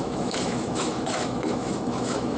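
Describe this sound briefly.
Metal fork scraping and tapping on a paper plate as food is cut and moved: a scatter of short, quiet scrapes and clicks.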